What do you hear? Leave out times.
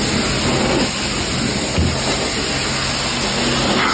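Carpet-cleaning extraction wand pulling air and water out of the carpet with a steady rushing hiss over a low machine hum.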